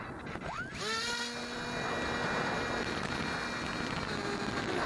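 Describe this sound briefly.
Wind rushing over the microphone of the #808 keychain camera mounted on a Multiplex Easy Star RC plane in flight.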